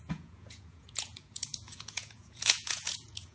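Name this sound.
foil wrapper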